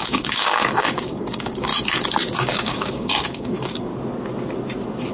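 Foil wrapper of a trading-card pack crinkling as it is torn open and the cards are pulled out, a run of short crackles that stops about three and a half seconds in.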